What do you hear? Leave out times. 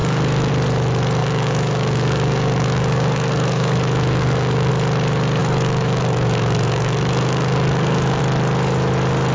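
Craftsman garden tractor's Kohler Command CV20S V-twin engine running steadily at speed.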